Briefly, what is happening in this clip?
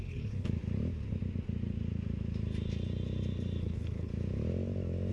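Benelli TNT 300's parallel-twin engine through an ixill aftermarket exhaust, with a deep note while riding in traffic.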